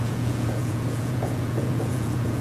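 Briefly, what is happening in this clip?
Dry-erase marker writing on a whiteboard: faint short strokes and taps scattered through, over a steady low hum in the room.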